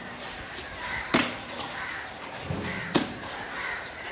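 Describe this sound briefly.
A large knife chopping through a ladyfish into steaks and striking the wooden chopping block.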